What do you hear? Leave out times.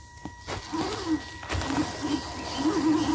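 Electric motor and gears of a 1/12-scale CR12 Tioga RC crawler whining as it climbs, the pitch wavering up and down with the throttle.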